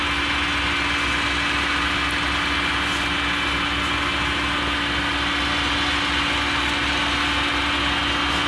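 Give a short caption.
Claas Jaguar 970 forage harvester with its MAN V8 engine running steadily, a constant drone with a high whine from the machine.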